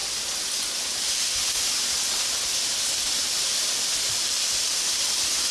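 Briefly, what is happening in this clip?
Okra and spicy peppers sizzling in hot grapeseed oil in a stainless steel skillet.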